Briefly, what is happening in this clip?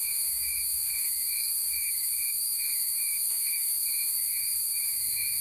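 Insects droning steadily at a high pitch.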